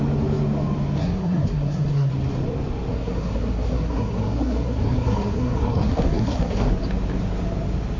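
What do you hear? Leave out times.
MAN NÜ 280 (Lion's City) city bus under way: its diesel engine running with a deep rumble, the engine note gliding up and down several times as the bus pulls away, shifts through its ZF automatic gearbox and slows.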